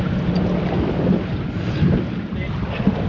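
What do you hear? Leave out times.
Wind rushing over the microphone above water slapping against a small boat's hull, with a faint steady low hum underneath.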